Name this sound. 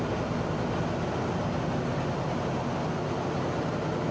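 engine room machinery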